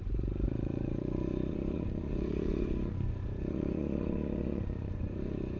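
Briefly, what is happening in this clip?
A 110cc four-stroke pit bike engine running under way, the throttle opened and eased off again and again so the engine note keeps dropping briefly and climbing back.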